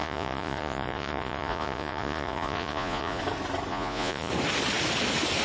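Motorboat running at cruising speed at sea: a steady engine hum under the rush of water along the hull. A little past three and a half seconds in, a louder hiss of spray thrown off the bow takes over.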